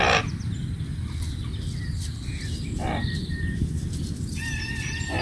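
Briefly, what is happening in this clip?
Young common raven giving short throaty calls and chatters in several scattered bouts, one of them a longer call that bends in pitch.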